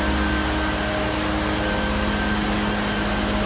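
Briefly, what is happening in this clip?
Steady low hum with a few faint steady tones above it, unchanging throughout.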